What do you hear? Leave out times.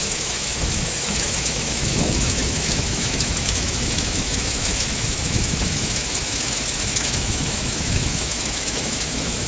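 Hail and heavy rain pelting down in a steady, dense hiss, with many small sharp ticks of hailstones striking.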